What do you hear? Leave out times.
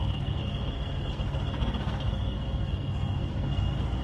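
Class 20 diesel-electric locomotives' English Electric engines running as the locomotives move slowly. The engines give a steady low rumble with a steady high whistle over it.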